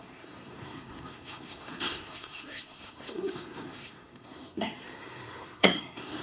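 Close-up chewing and mouth sounds of a man eating a calzone, with hands rubbing together and a few short sharp clicks, the loudest about five and a half seconds in.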